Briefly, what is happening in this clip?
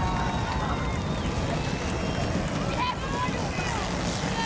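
Engines of the figure-8 race cars towing trailers, running and revving up and down around the dirt track, over the steady chatter of a grandstand crowd.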